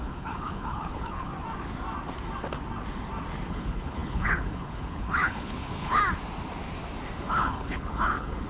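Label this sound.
crow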